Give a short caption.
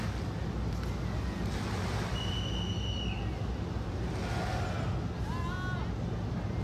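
Military river patrol boats passing close: a steady low engine rumble mixed with the rush of their wakes and wind on the microphone.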